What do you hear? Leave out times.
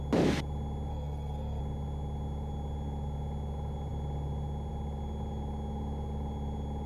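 Piper PA-28 Cherokee's piston engine droning steadily in the cockpit, with a thin steady high whine. Six short loud bursts of noise break in.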